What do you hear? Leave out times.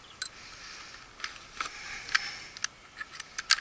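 Handling noise from hand tools and a tool bag at a metal air-conditioning cabinet: irregular clicks, rattles and scrapes, with a few short loud rasping bursts.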